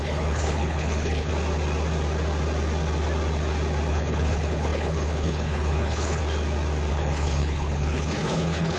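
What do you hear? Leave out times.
Steady low rumble of a twin-engine Boeing 767-300ER freighter's jet engines during its landing rollout, with a deep steady hum underneath.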